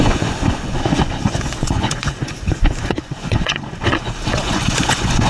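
Irregular knocks and thumps over the wash of shallow surf, as a shark is hauled by the tail through the breaking waves to be released. The sharpest knocks come a little past halfway.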